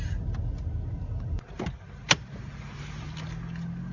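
Car cabin sound as the car pulls in and stops: a low driving rumble that drops away about one and a half seconds in, then two sharp clicks about half a second apart, then a steady low hum.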